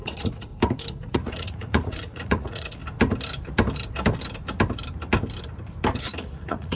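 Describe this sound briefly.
Socket ratchet clicking in quick, uneven runs as it is worked back and forth on a 10 mm bolt under the bumper.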